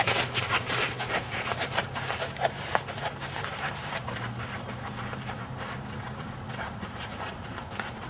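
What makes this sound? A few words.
horse hooves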